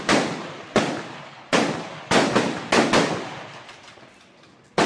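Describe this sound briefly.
Recorded gunshots from a shooting range, played by a rifle-training app as background distraction.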